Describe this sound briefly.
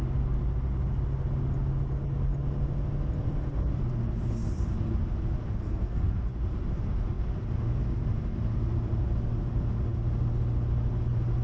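A car driving, with engine and road rumble heard from inside the cabin.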